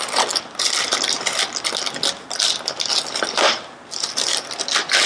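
Plastic packaging around an LED light panel crinkling and being pulled and torn open by hand: irregular rustles with one sharper crack about three and a half seconds in.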